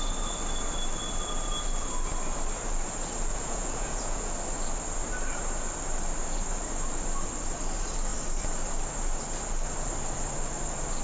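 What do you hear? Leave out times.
Outdoor insect chorus, a steady high-pitched trill with a fine rapid pulse.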